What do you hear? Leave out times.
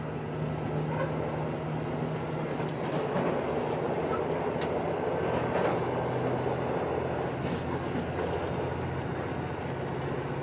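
Interior running sound of a JR Central KiHa 85 series diesel railcar (car KiHa 84) travelling at speed.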